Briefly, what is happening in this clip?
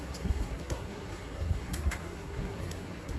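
Light metallic clicks and clinks, scattered and irregular, as the steel cogs of a SRAM SX 12-speed bicycle cassette are slid onto the rear hub's freehub splines.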